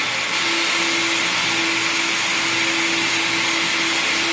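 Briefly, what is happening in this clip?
Bosch jobsite table saw running at full speed while ripping a 2x4 lengthwise.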